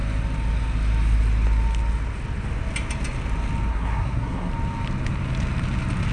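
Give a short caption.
Engine noise from road traffic and construction machinery.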